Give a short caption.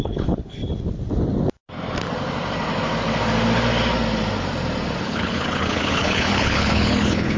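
Outdoor sound in several cut-together pieces.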